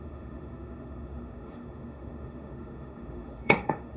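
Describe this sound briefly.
Kitchen knife cutting through meatloaf on a ceramic plate.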